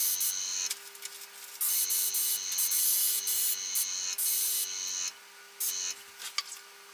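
Dual-action airbrush spraying in several bursts of hissing air, each a second or more long, over the steady hum of a small tankless compressor. The spraying stops near the end, leaving the compressor hum.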